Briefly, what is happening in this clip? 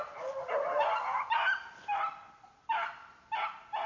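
A pack of beagles baying while running a swamp rabbit's trail. A few separate yelps come first.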